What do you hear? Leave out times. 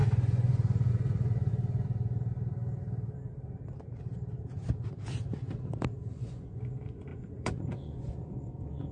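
Road vehicles passing close by.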